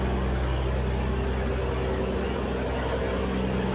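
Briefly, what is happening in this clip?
A boat engine running steadily at close range, a low even hum that holds for the whole stretch, with water churning.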